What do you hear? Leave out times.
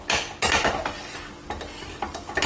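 A steel spoon stirring thick cooked pongal in a metal pressure cooker pot, scraping and clinking against the pot's sides in irregular strokes.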